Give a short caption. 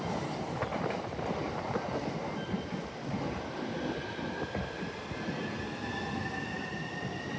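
An E231-series electric commuter train running in close past the platform, its wheels clacking over the rail joints.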